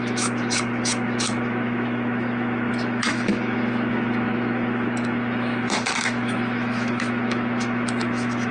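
Small metallic clicks and clinks of a screwdriver and screws working on the gearbox of an Emerson 77648 fan motor, with two sharp clicks about three seconds in and a louder clatter of metal a little past halfway.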